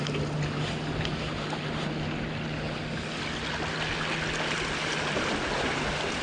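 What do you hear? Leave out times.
A boat engine running steadily with a low hum, mixed with waves and wind noise on the microphone.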